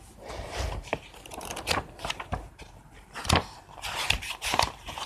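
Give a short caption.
Comic book pages being flipped by hand.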